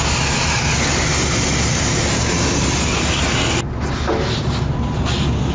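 Steady hiss of a cleaning spray being used to wash brake parts, cutting off abruptly about three and a half seconds in, followed by quieter handling with a few faint clicks.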